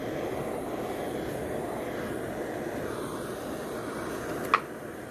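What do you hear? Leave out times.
Handheld gas torch burning with a steady rushing roar as its flame scorches a wooden coaster.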